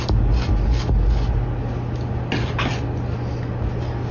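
Metal palette knife pulling acrylic paint across a stretched canvas: a few soft scrapes, two of them brighter about halfway through, over a low steady hum.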